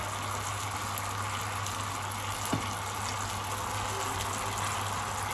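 Tomato masala sauce frying and bubbling in a pan, a steady sizzling hiss.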